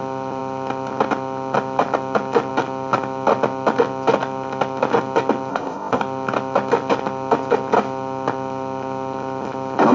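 Steady electrical hum from a TRS-80 Model I's low-fidelity cassette-port audio, with a run of irregular keyboard clicks as a line is typed at a READY prompt in the old film's soundtrack.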